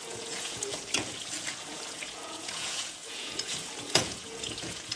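A steel spoon stirring simmering lamb curry in a steel pot: a steady hiss of the bubbling gravy, with two sharp clinks of spoon against pot, about a second in and again about four seconds in.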